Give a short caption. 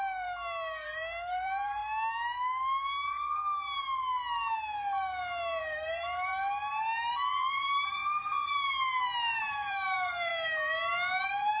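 Fire engine sirens on an emergency run.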